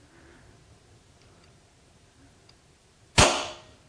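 EDgun Leshiy PCP air pistol firing once when the trigger gauge trips its trigger: a single sharp crack with a short tail about three and a half seconds in. Two light clicks come at the start.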